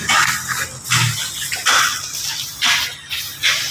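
Rubber mallet tapping a freshly laid ceramic floor tile to bed it level in the mortar: about five light taps, roughly one a second.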